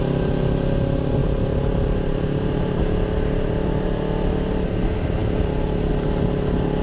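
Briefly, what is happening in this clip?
Kawasaki Ninja 250's parallel-twin engine running through a BEET NASSERT Evolution Type II titanium slip-on muffler, the bike under way. The exhaust note holds steady with a slowly easing pitch.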